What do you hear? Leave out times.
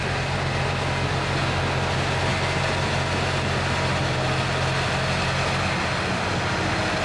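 Heavy diesel mining machinery running steadily: a CAT 6020B hydraulic mining shovel and a crawler dozer.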